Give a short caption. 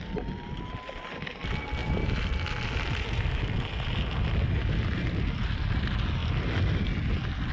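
Veteran Sherman electric unicycle pulling away and riding over a gravel road.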